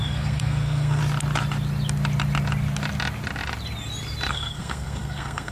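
Hoofbeats of a ridden horse on dirt arena footing: a run of irregular short thuds and clicks over a steady low hum, with a bird chirping briefly near the start and again about four seconds in.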